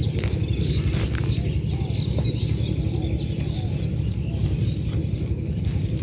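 Spinach leaves rustling and stems snapping as they are picked by hand, heard as scattered short clicks over a steady low rumble, with faint high bird chirps.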